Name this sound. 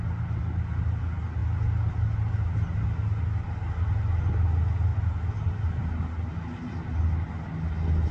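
car engine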